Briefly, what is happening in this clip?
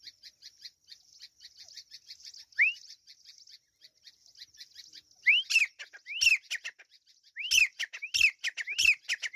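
Grey francolin calling.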